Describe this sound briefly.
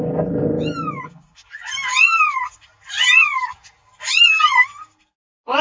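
Domestic cat meowing.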